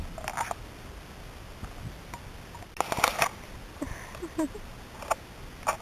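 Close handling noise: scattered rustles and clicks as plastic model horses are moved about in grass, with the loudest cluster a little past halfway and single clicks near the start and end.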